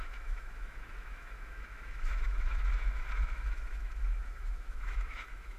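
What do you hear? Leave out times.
Wind buffeting the microphone of a camera mounted on a land yacht running fast over hard beach sand, over a steady rushing hiss from the ride.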